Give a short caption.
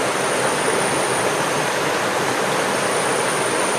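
Flowing stream water, a steady, even rushing.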